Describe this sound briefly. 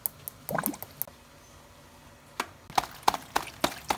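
Huge water-filled rubber balloon being pressed by hand and trodden on: wet slaps, squelches and rubber squeaks, with water sloshing inside. They come in two runs with a short pause between.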